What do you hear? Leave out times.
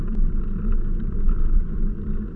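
Steady low rumble of wind buffeting the microphone and tyres rolling over a paved path while riding along without a pause.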